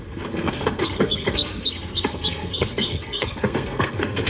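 A bird calling: a quick run of about ten short, high chirps, about four a second, with light clicking and rattling underneath.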